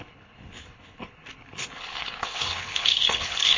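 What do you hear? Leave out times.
Roasted gram (pottukadalai) pouring out of a steel bowl into a stainless steel mixer-grinder jar, pushed along by a wooden spatula.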